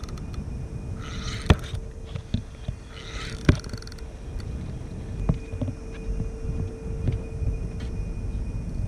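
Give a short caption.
Spinning reel being cranked while a hooked fish pulls on the line, with wind rumbling on the microphone. A faint steady hum runs under it, with a few short bursts of hiss and scattered sharp clicks.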